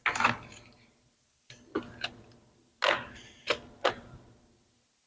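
Metal hand tools clinking and knocking as someone rummages through them for a 10 mm socket: about six separate sharp clinks with a short ring, the loudest about two and a half seconds in.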